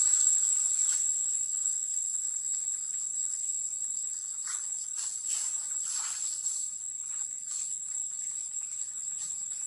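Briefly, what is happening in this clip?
Insects buzzing in a steady, unbroken high-pitched drone.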